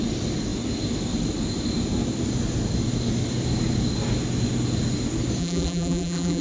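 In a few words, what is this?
TIG welding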